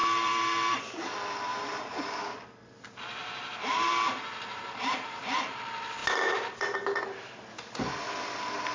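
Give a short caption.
Small electric gear motors of an Omnibot 2000 robot whirring as it moves its arms and drives.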